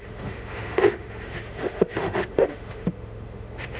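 Handling noise from a camera being adjusted by hand: a few short knocks and rubs, spaced irregularly about half a second to a second apart, over a steady low hum inside a car.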